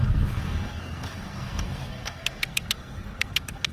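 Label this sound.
car engine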